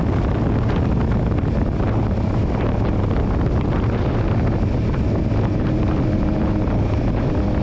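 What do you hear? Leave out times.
Yamaha Tracer 9 GT's 890 cc inline-three engine running at steady road speed, with wind rushing over the microphone.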